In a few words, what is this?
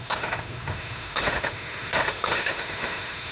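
wok stir-frying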